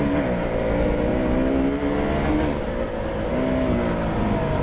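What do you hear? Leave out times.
Motorcycle engine, the single-cylinder of a KTM RC ridden at speed: it climbs in pitch under throttle and drops back several times as the rider accelerates and rolls off. Steady wind and road noise run underneath.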